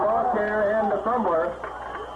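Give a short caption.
Voices of several people talking and calling out at once.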